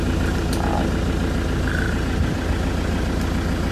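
A 2005 Ford Transit's diesel engine idling steadily, heard from inside the cab, with a small click a little past two seconds in.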